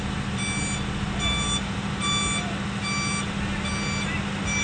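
Truck's reversing alarm beeping, one short beep roughly every 0.8 seconds, while the truck backs up. Under it runs a steady low engine hum.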